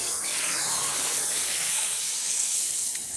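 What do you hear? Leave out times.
Racing go-kart engines on a dirt oval.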